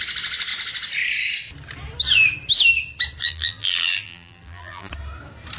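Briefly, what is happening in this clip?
Common myna calling.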